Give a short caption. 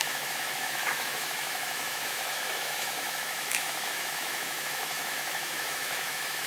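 Steady hissing room noise with a low steady hum underneath.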